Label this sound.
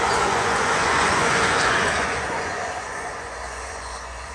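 passenger train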